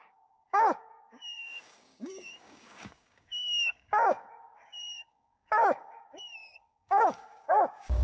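Walker coonhound barking up a tree, five short barks that each drop in pitch, the last two close together: the bark of a hound with a squirrel treed. Short high whistled notes sound in the gaps between the barks, and a low rumble comes in near the end.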